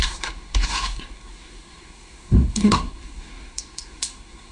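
Handling of small hardware and a screwdriver on a workbench cutting mat: a few brief scrapes and rustles, a dull knock near the middle as the screwdriver is picked up off the mat, then a few faint light clicks.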